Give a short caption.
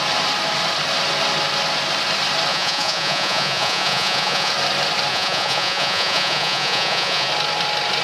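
Cinemeccanica Victoria 5 35 mm film projector running with its lamphouse fans and film platters turning: a steady whirring machine noise with a couple of faint steady hum tones.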